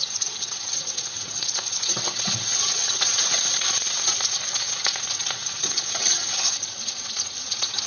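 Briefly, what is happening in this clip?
Garlic, onion and whole spices sizzling in hot oil in a steel kadai, stirred with a metal spatula.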